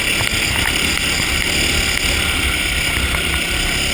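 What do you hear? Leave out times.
Ice go-kart engine running under the driver, its pitch rising and falling as the kart speeds up and slows through the corners.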